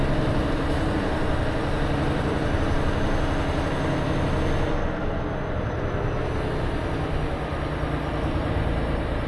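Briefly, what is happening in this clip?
Volvo FH 460 truck's 13-litre straight-six diesel running at low revs, heard inside the cab as the truck crawls along at walking pace.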